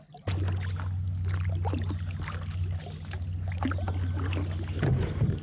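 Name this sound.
kayak paddle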